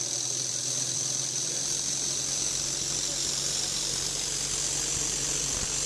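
Small student-built compressed-air engine running on shop air fed from a blow gun: a steady high hiss of air rushing through it over a faint low hum of the engine turning, measured at roughly 1,400 rpm. The hiss dips slightly in pitch midway and rises again near the end.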